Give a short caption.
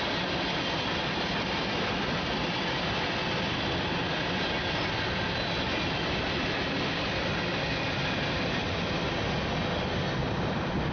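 Freight train passing: a steady noise of steel wheels rolling on the rails as the cars go by.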